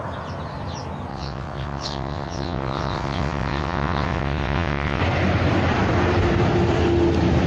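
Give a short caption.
Small birds chirping over and over above a steady outdoor rushing noise.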